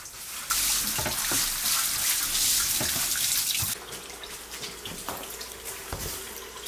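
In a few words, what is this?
water tap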